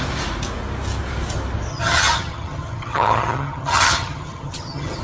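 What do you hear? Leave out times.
Steady low background rumble.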